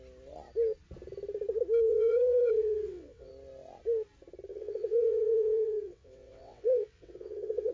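A puter pelung, a ringneck dove kept for its long coo, calling over and over. Each call opens with a quickening stutter that runs into one long, steady coo that sags at the end, followed by a short rising double note. The long coos come about every three seconds.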